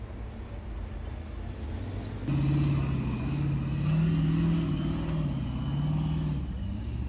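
Formula Offroad buggy's engine working under load as it climbs a steep dirt slope. About two seconds in it comes in much louder, revving hard with its pitch rising and falling for about four seconds, then drops back to a lower drone.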